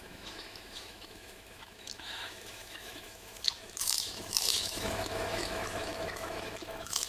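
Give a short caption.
Close-miked eating of saucy spicy instant noodles: wet slurps of noodle strands and moist chewing and lip-smacking, broken by irregular sharp clicks.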